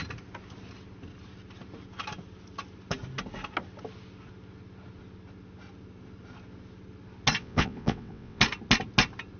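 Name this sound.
nail gun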